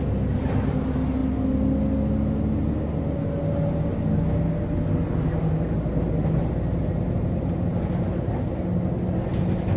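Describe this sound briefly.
MAZ-103 city bus under way, heard from inside the cabin: engine and drivetrain running with a low rumble and a whine that slowly rises and falls as the bus changes speed, with a few faint rattles.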